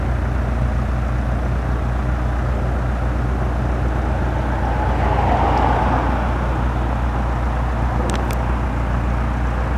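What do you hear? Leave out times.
Engine running steadily with a constant low drone.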